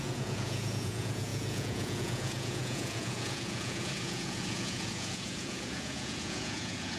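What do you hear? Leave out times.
Metro-North passenger train rolling past as it pulls out of the station.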